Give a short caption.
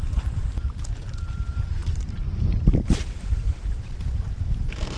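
Wind rumbling on the microphone and water lapping against a small fishing boat's hull, with a few sharp clicks scattered through.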